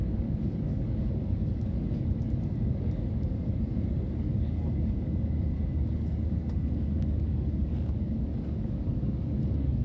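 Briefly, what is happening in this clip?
Steady low roar inside the cabin of an Airbus A320neo on final approach: engine and airflow noise heard from a window seat.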